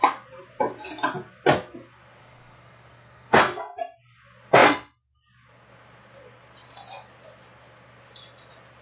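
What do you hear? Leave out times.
Foil-wrapped Panini Prizm trading card packs being handled and set down in stacks on a table: a run of sharp knocks and crinkles.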